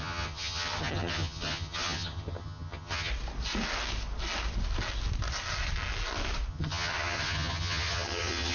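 Clear plastic wrap film being pulled off its roll and stretched over a car's body, crackling and rustling in irregular bursts, with a longer continuous rasp in the last few seconds.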